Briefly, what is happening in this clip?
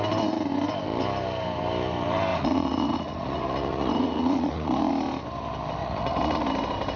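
Motorcycle engine running while being ridden, its revs rising and falling.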